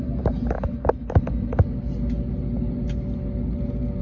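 Airbus A320 cabin noise heard from a window seat while the airliner moves on the ground: a steady low engine rumble with steady hums. A quick run of sharp knocks comes about one to two seconds in, and a single knock near the end.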